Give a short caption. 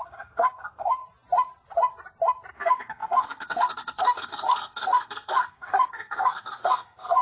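White-breasted waterhen calling.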